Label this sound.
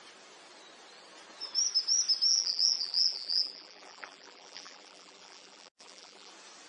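songbird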